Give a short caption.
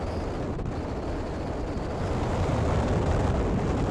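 A vehicle in motion.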